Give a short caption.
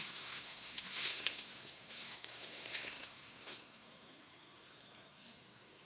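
Footsteps and bodies pushing through forest undergrowth: dry leaf litter crunching and leaves and stems rustling in uneven surges, with scattered sharp twig snaps.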